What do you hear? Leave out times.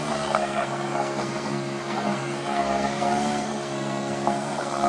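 Small outboard motor on an inflatable dinghy running under way.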